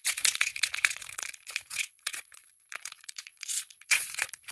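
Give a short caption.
Foil booster-pack wrappers of One Piece trading cards being torn open and crinkled, with cards rustling as they are handled.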